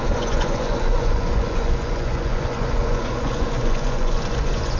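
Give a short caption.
Riding a bicycle: wind buffets the microphone over the tyres rolling on pavement, making a steady low rumble.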